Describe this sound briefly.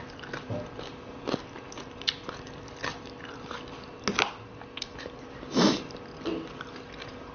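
Close-up chewing and biting of crunchy spicy papaya salad, with many sharp, irregular crunches. A faint steady hum runs underneath.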